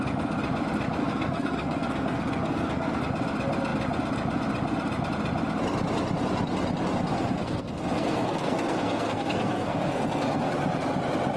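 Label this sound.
diesel locomotive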